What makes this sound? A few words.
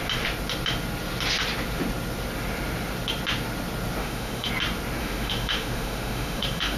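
remote control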